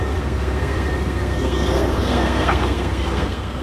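Steady low mechanical rumble with no clear rhythm or change in pitch.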